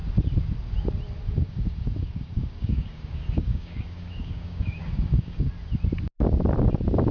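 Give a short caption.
Hoofbeats of a horse trotting on a lunge line over soft sand arena footing.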